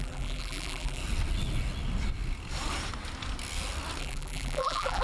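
Bicycle riding through a concrete skatepark: a steady low rumble of tyres rolling. A voice begins near the end.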